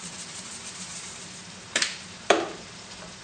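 A pan of tomato sauce with meatballs simmering with a soft, steady sizzle. Two sharp knocks come about half a second apart near the middle.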